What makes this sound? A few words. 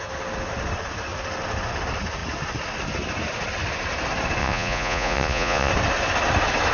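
truck engine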